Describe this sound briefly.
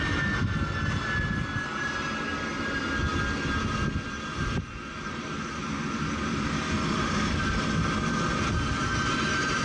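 Boeing C-17 Globemaster III's four jet engines running loud with a heavy rumble as the big transport rolls along the runway.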